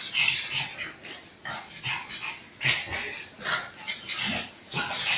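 Two dogs, a pug and a larger merle dog, play-fighting, with short, irregular barks and yips throughout.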